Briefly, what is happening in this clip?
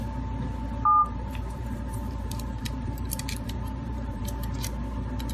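Dialer keypad tones from a Huawei Mate 20 smartphone as digits are typed on its on-screen keypad: a fast run of about a dozen short two-tone beeps.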